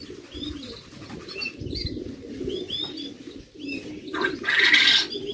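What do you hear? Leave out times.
Racing pigeons cooing steadily.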